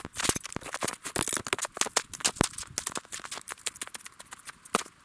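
Snow crunching and scraping as it is dug and trodden: a quick, irregular run of sharp crunches.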